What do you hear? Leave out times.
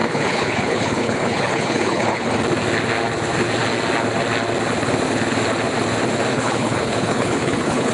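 Helicopter flying close: a steady, loud rotor and engine noise.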